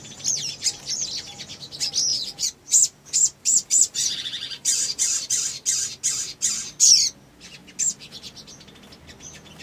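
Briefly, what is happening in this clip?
Male olive-backed sunbird singing long runs of rapid, high-pitched chirping trills, in several bursts with short pauses between them.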